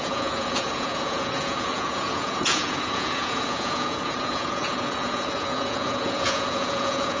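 Steady hum and whine of running factory machinery, punch presses with GSK RB08 robot arms tending them, broken by three sharp clacks, the loudest about two and a half seconds in.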